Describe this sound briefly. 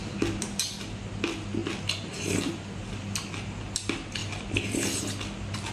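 Close-up eating sounds: a metal spoon clicking against the plate and lips slurping the spicy sauce and salad off the spoon, repeated several times. A steady low hum runs underneath.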